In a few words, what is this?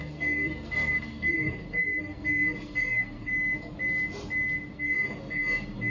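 refrigerator alarm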